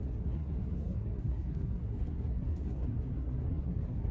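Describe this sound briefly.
Airliner cabin noise aboard an Airbus A350-1000: a steady, loud low rumble from its Rolls-Royce Trent XWB turbofans and the airflow, heard through the fuselage. A faint steady tone runs over it.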